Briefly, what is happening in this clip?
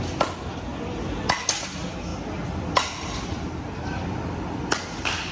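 Softball bat hitting balls.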